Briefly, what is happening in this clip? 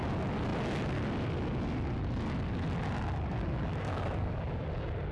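F/A-18E Super Hornet's twin General Electric F414 turbofans on the takeoff run and climb-out with afterburners lit.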